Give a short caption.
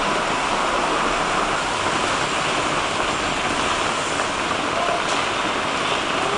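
Heavy artificial rain shower, the scheduled 'squall' in an indoor tropical bird hall, pouring down onto leaves and plants as a steady, unbroken hiss.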